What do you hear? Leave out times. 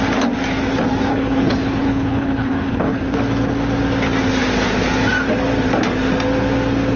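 Cat backhoe loader's diesel engine running under load while its bucket digs a trench.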